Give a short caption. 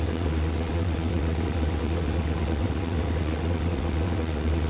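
State Railway of Thailand GE diesel locomotive No. 4042 running under power with a steady deep engine drone.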